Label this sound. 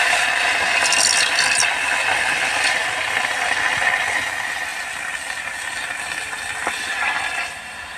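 sizzling pan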